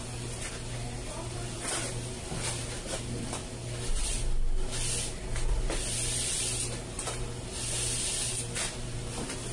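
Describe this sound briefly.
A kitchen sponge dragged down a wet-painted board in repeated strokes, a soft scratchy swish with each stroke, streaking the paint into a wood grain.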